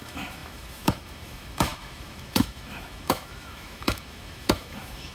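Axe chopping wood: eight sharp, evenly paced strikes, about one every three quarters of a second.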